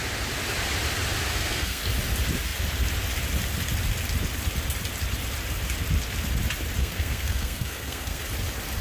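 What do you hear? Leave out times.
Heavy downpour of rain, a steady hiss.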